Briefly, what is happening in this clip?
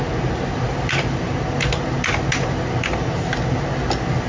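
Keys being typed on a Commodore 128 keyboard: about a dozen separate, irregularly spaced keystrokes as a filename is entered.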